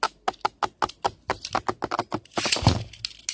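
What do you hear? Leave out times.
Two Beyblade Burst spinning tops clashing and ricocheting in a tray arena.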